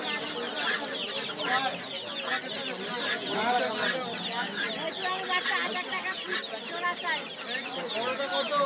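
Many caged chickens clucking and calling over one another without a break, mixed with many quick high peeps from young chicks.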